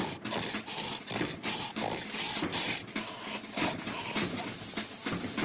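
Rhythmic saw-like grunting and marching at about three strokes a second. About three and a half seconds in, a drill spins up with a high whine that rises and then holds, over a steady hiss.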